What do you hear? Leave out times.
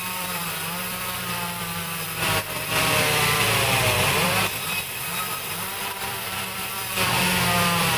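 Sawmill band saw running and cutting through a timber slab, its drive drone wavering in pitch as the wood is fed.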